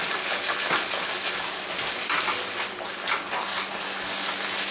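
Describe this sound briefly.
Tomato and vegetable mixture sizzling in a nonstick wok while a flat spatula stirs and mashes it.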